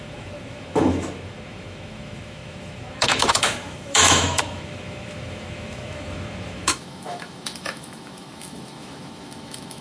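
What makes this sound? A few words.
gas stove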